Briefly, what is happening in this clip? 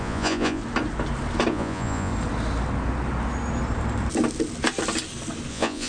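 Bungeoppang (fish-shaped bread) batter sizzling steadily in a street stall's hot molds, with street traffic underneath.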